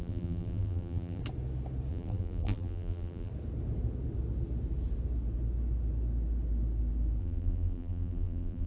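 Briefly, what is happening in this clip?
Steady low rumble of a car driving on a wet motorway, heard from inside the cabin: engine and tyre noise. A few brief sharp clicks stand out over it.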